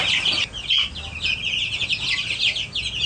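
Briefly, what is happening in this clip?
A flock of chicks just under four weeks old peeping constantly, rapid high chirps overlapping throughout.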